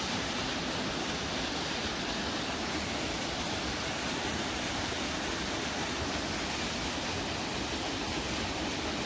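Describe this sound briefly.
Waterfall pouring over rocks.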